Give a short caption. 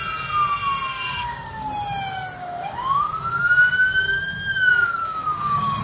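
Emergency vehicle siren sounding a slow wail: each cycle rises quickly.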